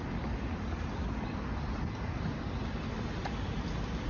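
Steady low rumble of passing vehicles, with two faint clicks late on.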